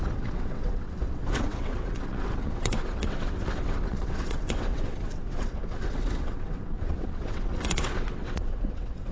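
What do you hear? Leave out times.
Off-road vehicle driving over a gravel dirt trail, heard from a hood-mounted camera: a steady low rumble of wind and tyres with scattered knocks from gravel and bumps.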